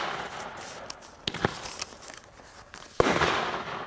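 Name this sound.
fireworks cake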